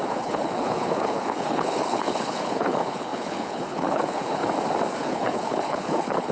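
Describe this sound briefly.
Sea waves washing and splashing over low shore rocks.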